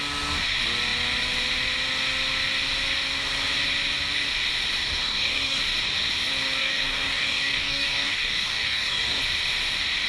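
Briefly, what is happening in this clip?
1996 Suzuki RM250 single-cylinder two-stroke dirt bike engine under way.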